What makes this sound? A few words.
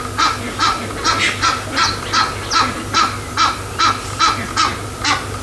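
goose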